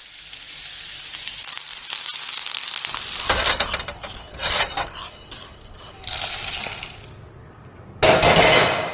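Whole spices and dried red chillies dropped into a pan over a gas flame, sizzling steadily, with a few short knocks. Near the end comes a loud, sudden rush of noise that dies away within a second.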